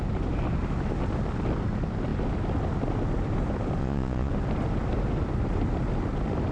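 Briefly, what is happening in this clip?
Steady rush of wind buffeting the microphone of a camera on a tandem hang glider's wing in flight, with no breaks.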